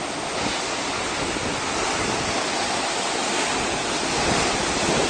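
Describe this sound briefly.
Rough sea rushing and churning into whitewater alongside a cruise ship, with wind buffeting the microphone.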